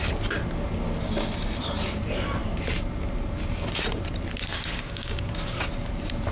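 Scattered short clicks and rustling handling noises over a faint steady hum.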